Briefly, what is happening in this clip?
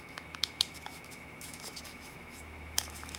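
Paper dollar bill being pushed and pressed into its folds by hand.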